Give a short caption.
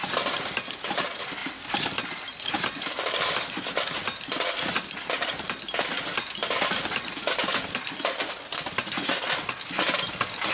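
Factory clatter of small bench assembly presses working on steel concealed hinges, with metal hinge parts clinking as they are handled and dropped onto piles: a dense run of irregular clicks and clanks over a steady machine hum.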